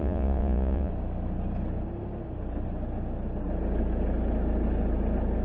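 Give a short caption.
Manitou telehandler's diesel engine running steadily at low revs while its feeding bucket tips feed into the cattle trough.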